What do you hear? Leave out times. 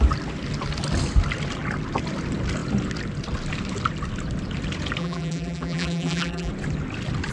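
Small waves lapping and trickling against the hull of a bass boat.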